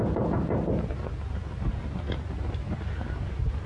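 A quick run of knocks on a door in about the first second, then faint scattered ticks.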